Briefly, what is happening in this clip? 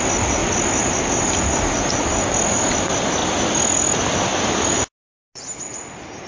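Insects chirping steadily in a fast, high-pitched pulse, over a low rumble.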